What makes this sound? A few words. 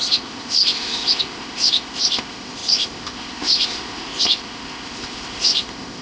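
bird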